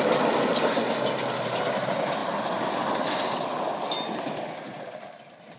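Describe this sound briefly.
Pickup truck drifting on a loose gravel lot: a loud rumble of spinning, sliding tyres on gravel, with scattered ticks of flying stones.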